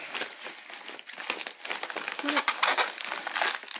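Clear plastic bag crinkling and rustling as a hand rummages inside it, in a continuous run of irregular crackles.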